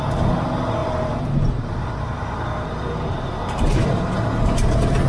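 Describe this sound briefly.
Semi truck running on the road: steady engine and road rumble.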